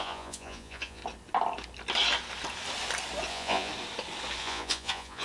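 A person chewing a mouthful of burrito close to the microphone: soft wet mouth clicks and smacks, a couple of them louder about two seconds in.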